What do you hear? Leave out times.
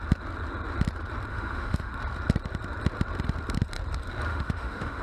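Wind rushing over the microphone of a camera on a road bike descending at speed, with a deep rumble and many irregular knocks from the tyres and mount over the road surface.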